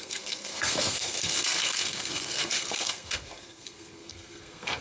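A few sharp clicks and knocks, with a short hissing rustle about two seconds in.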